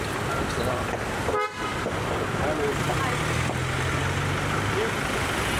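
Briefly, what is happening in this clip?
Busy street traffic with car horns tooting and people talking around.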